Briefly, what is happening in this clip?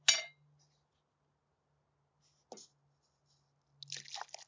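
A glass jar being handled.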